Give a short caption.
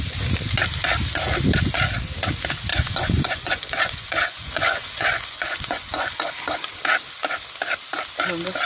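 Minced garlic sizzling in hot oil in a steel wok, stirred with wooden chopsticks that click and scrape against the pan many times.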